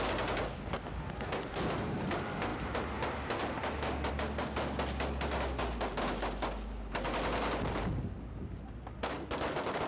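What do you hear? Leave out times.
Close, sustained automatic rifle fire from Kalashnikov-type assault rifles in a street firefight.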